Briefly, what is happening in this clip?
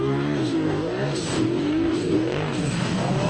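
Tube-chassis UTV's engine revving hard under full throttle on a steep hill climb, its pitch surging up and down several times as the throttle is worked.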